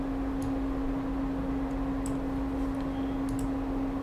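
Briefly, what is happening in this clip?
A steady low electrical hum with faint hiss, with a few scattered faint computer clicks as the SAP screens are navigated.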